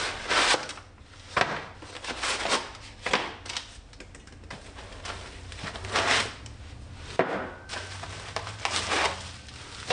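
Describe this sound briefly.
Unpacking noise: foam packing, cardboard and plastic-bagged parts rubbing and rustling as they are pulled out, with irregular light knocks as metal parts are handled and set on the bench. A low steady hum runs underneath.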